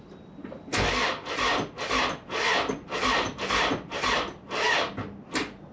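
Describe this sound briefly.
Starter motor laboring to turn over a Honda G23 VTEC four-cylinder.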